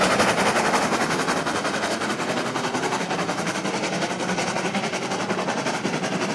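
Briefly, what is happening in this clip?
LMS Jubilee three-cylinder 4-6-0 steam locomotive working flat out up a steep bank.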